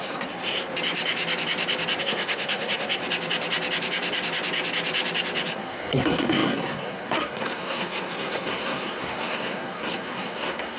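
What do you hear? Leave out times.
Soft balsa being hand-sanded with 80-grit sandpaper on a sanding block: rapid scratchy back-and-forth strokes.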